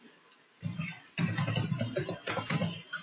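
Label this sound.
keyboard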